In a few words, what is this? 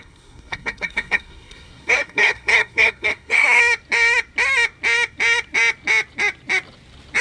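duck call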